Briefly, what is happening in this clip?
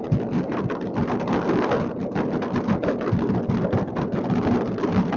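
Many distant fireworks going off at once across a city, merging into a continuous crackle of pops and booms with no gaps.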